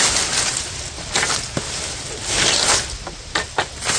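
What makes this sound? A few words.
rustling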